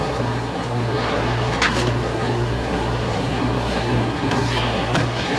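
Steady low mechanical hum with a droning note that pulses on and off about twice a second. Over it a knife knocks sharply on the plastic cutting board while it slices salmon, once about one and a half seconds in and louder about four and a half seconds in.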